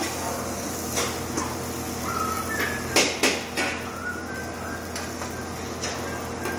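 Metal tongs clacking and scraping on a flat-top griddle in scattered sharp knocks, loudest in a quick cluster about three seconds in, over a steady low kitchen hum.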